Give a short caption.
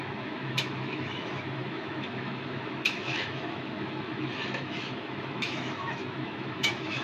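Metal spatula stirring a carrot-and-milk mixture in a steel kadai, clinking and scraping against the pan about half a dozen times at irregular intervals, over a steady low hum.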